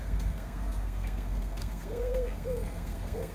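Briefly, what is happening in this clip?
A bird calling.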